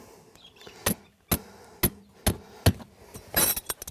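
Hammer blows driving a tent peg into the ground: five sharp strikes about half a second apart, then a brief rustle and a couple of lighter knocks near the end.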